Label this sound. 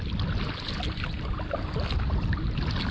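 kayak paddle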